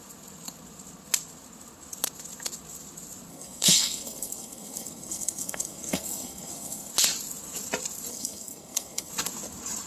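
Wood campfire crackling, with three loud sharp pops spread through it and smaller snaps in between.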